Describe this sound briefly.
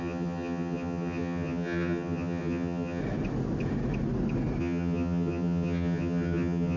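Steady wind and rumble noise over a vehicle running at idle.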